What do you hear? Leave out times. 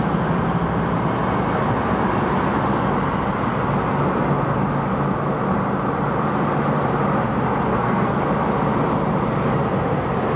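Glass elevator's drive machinery running with a steady low hum as the car travels up toward the landing after being called.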